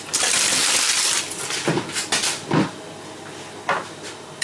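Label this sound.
aluminium foil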